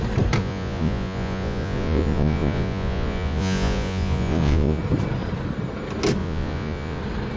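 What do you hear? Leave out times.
Heavy truck engine running with a steady low rumble, broken by several sharp clicks or knocks and a few short bursts of air hiss.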